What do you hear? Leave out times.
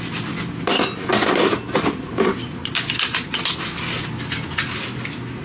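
Metal tools and parts clinking and clanking during work on an engine's mounts.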